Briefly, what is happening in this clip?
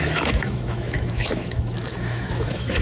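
A few small clicks and gritty scrapes scattered through, over a low steady hum: a magnet-fishing magnet and the mud-caked lump stuck to it shifting on a concrete kerb.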